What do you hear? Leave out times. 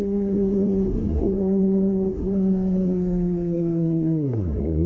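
Kawasaki ZX25R's 250 cc inline-four running through a DX Generation Pro Race exhaust with the dB killer removed, heard from the rider's seat while riding. The engine note holds steady and sags slowly.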